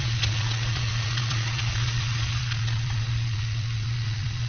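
Steady low hum under an even hiss, with a few faint ticks.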